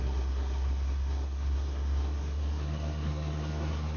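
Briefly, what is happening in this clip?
Cessna 152's four-cylinder Lycoming O-235 engine and propeller idling steadily on the ground, with a low drone and even overtones.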